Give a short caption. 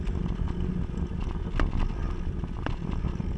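Wind buffeting and road rumble on a bike-mounted camera while riding along a road, with frequent clicks and rattles from bumps and the mount.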